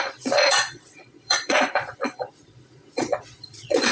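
A spoon knocking and scraping against a cooking pot: a handful of short, irregular clinks spread over a few seconds.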